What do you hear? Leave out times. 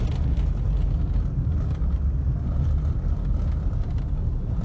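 Vehicle driving on a dirt road, heard from inside the cabin: a steady low rumble of engine and tyres with many small knocks and rattles from the bumpy surface.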